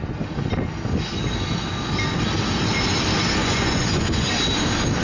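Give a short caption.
Freight train behind BNSF diesel locomotives rolling along the rails with a steady low rumble.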